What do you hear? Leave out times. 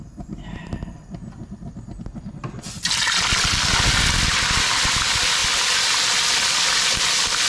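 Cleaned fish frying in hot cooking oil.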